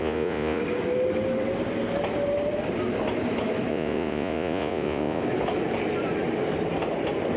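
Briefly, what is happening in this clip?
Ichibata Electric Railway 3000-series electric train pulling out of a station, its traction motor whine rising steadily in pitch as it accelerates over rumbling wheels.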